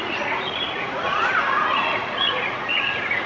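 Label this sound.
birds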